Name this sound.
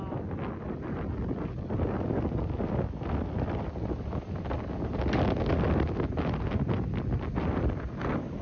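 wind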